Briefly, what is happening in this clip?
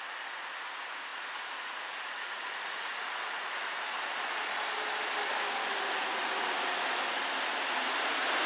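Passenger train passing directly underneath: a rushing rumble builds as the locomotive approaches and passes below.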